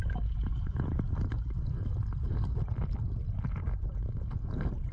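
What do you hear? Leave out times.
Tour boat's engine running.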